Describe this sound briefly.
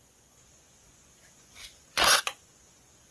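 Scattered clicks and brief scrapes of a fixed-blade knife being handled with its Kydex sheath: the blade slides against the stiff plastic and snaps home with a click.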